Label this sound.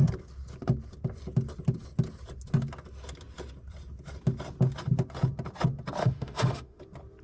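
water gushing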